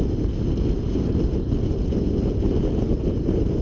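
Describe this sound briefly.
Car driven at speed around a racetrack.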